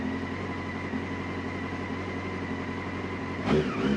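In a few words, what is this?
motorcycle engine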